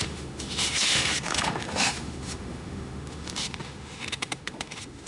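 Sheets of paper rustling as handwritten forms are handled and turned over. The loudest rustle comes about a second in, and a few fainter ticks follow later.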